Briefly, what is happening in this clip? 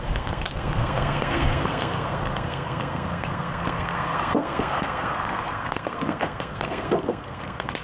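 Coconuts crackling as their shells are burned, with many sharp clicks and knocks scattered through, over a steady low hum that comes and goes.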